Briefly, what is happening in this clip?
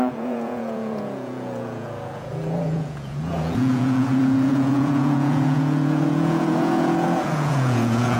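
Historic rally cars driving hard through a hairpin one after another, their engines revving up and dropping again and again through the gear changes.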